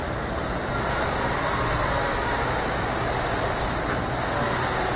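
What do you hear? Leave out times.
Steady, even rushing noise with no distinct events.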